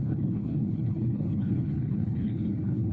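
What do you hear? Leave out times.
Steady low cabin rumble of a Boeing 777 in flight: engine noise and rushing air, heard from a window seat over the wing, even in loudness throughout.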